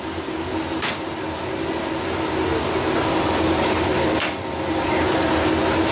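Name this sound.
knocking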